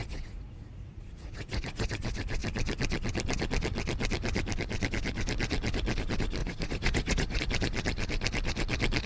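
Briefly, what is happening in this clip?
Two palms rubbing and crushing a fleshy Caralluma adscendens succulent stem between them in rapid back-and-forth strokes, a steady rubbing rasp.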